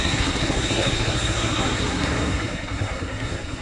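Portable bucket milking machine's vacuum pump running with a fast, even pulse, easing slightly quieter about halfway through.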